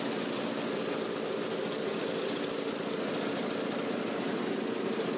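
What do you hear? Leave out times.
2003 Cedarapids MVP 280 cone crushing plant running: a loud, steady mechanical drone of its machinery with a constant low hum, unchanging throughout.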